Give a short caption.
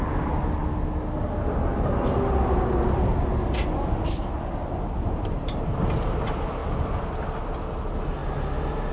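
Heavy truck's diesel engine running steadily with a low rumble.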